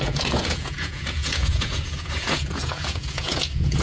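Stack of paper banknotes being counted by hand: a run of irregular crisp flicks and rustles as the bills are thumbed through one by one.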